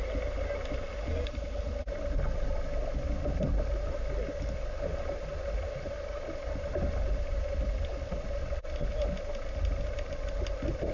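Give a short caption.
Muffled underwater rumble, as heard by a camera submerged in the sea, with a steady mid-pitched hum running through it and a few faint knocks.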